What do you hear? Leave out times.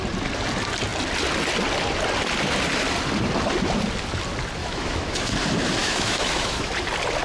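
Sea waves washing and splashing against a concrete breakwater.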